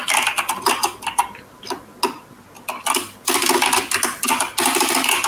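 Typing on a computer keyboard: quick, irregular key clicks in bursts, with a lull about one and a half to two and a half seconds in and a fast, dense run near the end.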